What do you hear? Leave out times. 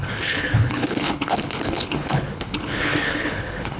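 Plastic CPU power cable connector being handled and pushed into its motherboard socket: irregular small clicks, taps and rustling, in clusters.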